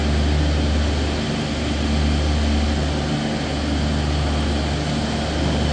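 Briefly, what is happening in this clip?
Food-processing plant machinery running: a steady hum with a few light knocks.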